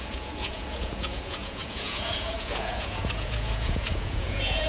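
Manual toothbrush scrubbing teeth in quick, repeated strokes, with a low rumble underneath.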